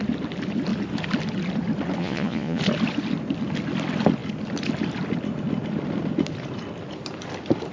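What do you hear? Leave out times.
Water lapping and sloshing around an inflatable dinghy coming alongside a concrete dock, with wind on the microphone and a few light knocks as the boat is handled.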